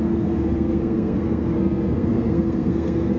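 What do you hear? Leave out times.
Airbus A319 cabin noise from a seat over the wing on final approach: a steady drone of jet engines and rushing air with a constant hum.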